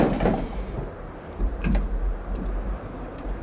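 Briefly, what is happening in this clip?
Scattered clicks and knocks of the 2009 Yamaha FZ1N's locking fuel filler cap being handled and shut with its key after refuelling.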